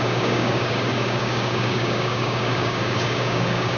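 Steady room tone: a low hum with an even hiss and nothing else happening.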